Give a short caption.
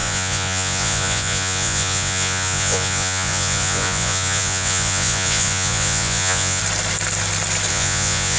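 Cabbage manchurian balls deep-frying in hot oil in a kadhai: a steady sizzle with a fine crackle, over a low steady hum.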